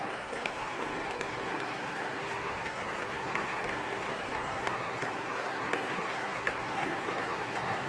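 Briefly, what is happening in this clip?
Sustained applause from a large assembly of parliamentarians, many hands clapping together at a steady level.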